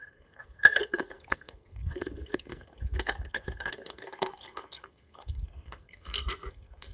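Scattered light clinks, taps and rustles of camp cooking gear being handled around a stainless steel pot, with a few dull low thumps.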